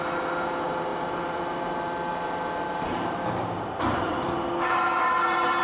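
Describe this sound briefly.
Hydraulic scrap metal baler running: a steady hum and whine from its hydraulic power unit.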